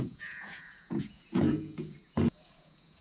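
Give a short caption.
Scattered knocks and faint chirps.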